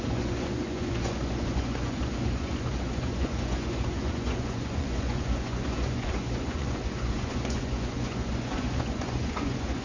Soundscapes > Nature
Heavy rain and rumbling thunder.